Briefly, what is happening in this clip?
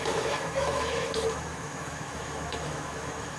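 Metal perforated spoon stirring rice in a boiling steel pot, clinking against the pot a few times.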